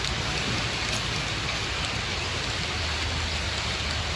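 Steady, even hiss of wind over open water and reeds, with a couple of faint clicks about a second in.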